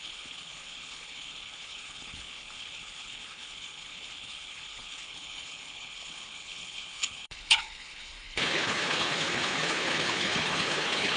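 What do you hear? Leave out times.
Steady rush of a small waterfall.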